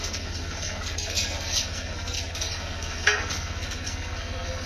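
Tractor diesel engine running steadily under hydraulic load as it raises a disc harrow's transport wheels, with one short knock about three seconds in.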